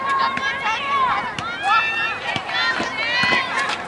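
Several high-pitched voices calling and shouting across an open field, overlapping one another, with no words made out.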